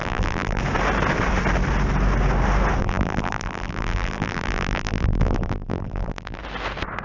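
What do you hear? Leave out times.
Jet boat running at speed through wind and chop: a steady engine drone under heavy wind buffeting on the microphone and rushing spray.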